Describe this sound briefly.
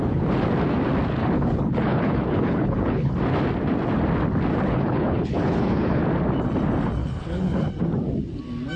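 Wind rushing over a helmet-mounted camera's microphone as a BMX rider rides the track at speed, a loud, steady rushing noise.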